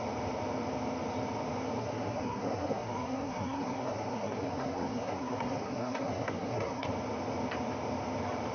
Recordist: Saso Puckovski
Description: Outdoor ventilation spot, near a ping pong table, behind the building. Industrial sound and ping pong game in the background. Recorded with ZOOM H2N Handy Recorder.
Nida, Lithuania, August 2016